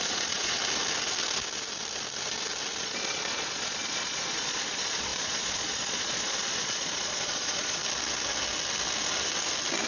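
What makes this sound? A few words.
welding machine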